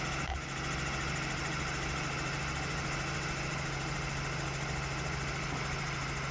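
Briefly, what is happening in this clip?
Robinson R44 Raven helicopter's piston engine and rotor running steadily in flight, heard inside the cabin as a constant low drone.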